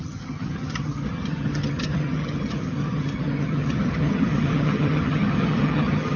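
A match-head booster burning on a toy jet truck: a loud, steady rush of noise that builds over about five seconds and eases off near the end.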